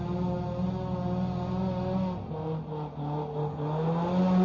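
Off-road 4x4's engine working hard under load. The low rumble changes about two seconds in, then the revs climb toward the end.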